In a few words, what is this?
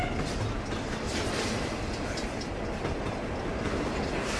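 train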